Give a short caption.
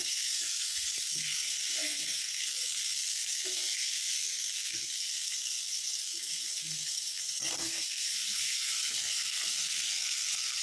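Pieces of pointed gourd (potol) frying in hot oil in a metal kadai: a steady sizzling hiss, with occasional short knocks and scrapes of a spatula turning them in the pan.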